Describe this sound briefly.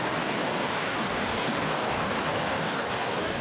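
Small ocean waves breaking and washing up a sandy beach: a steady, continuous rush of surf.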